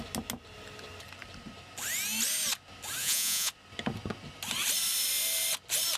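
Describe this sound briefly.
Cordless drill-driver driving screws into a 3D-printed plastic bracket in three short runs in quick succession, the motor whine rising as each run starts, the last run the longest. Light clicks and knocks of parts being handled come before and after.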